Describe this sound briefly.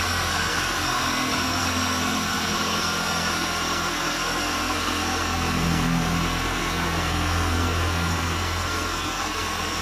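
Dual-action orbital polisher with a green foam pad running on car paint, machine-polishing with cutting compound.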